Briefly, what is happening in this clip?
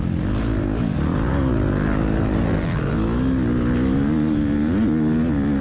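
Motocross bike engine heard from onboard, revving up and dropping back again and again as the rider accelerates, shifts and brakes around a dirt track.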